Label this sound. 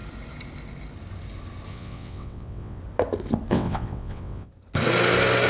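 blender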